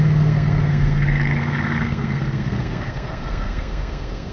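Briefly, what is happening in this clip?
Drag-racing car's engine fading into the distance.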